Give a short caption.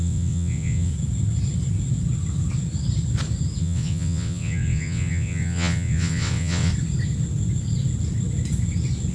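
Insects droning on one steady high note, with a few short bird chirps and scattered sharp clicks.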